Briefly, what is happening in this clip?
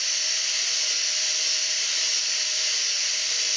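Electric angle grinder running steadily, its disc grinding and shaping a small hand-held piece of wood: a constant motor whine over the hiss of the disc on the wood.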